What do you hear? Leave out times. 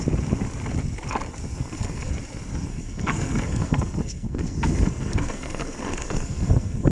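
Mountain bike descending a dirt trail: wind buffeting the camera's microphone, knobby tyres rolling over dirt and the bike rattling over bumps, with sharp knocks throughout.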